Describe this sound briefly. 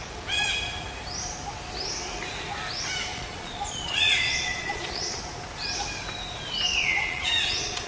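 Wild birds calling in the trees.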